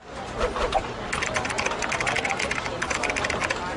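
Computer keyboard typing: a quick, irregular run of keystroke clicks from just after the first second until shortly before the end, with a single louder thump about a second in.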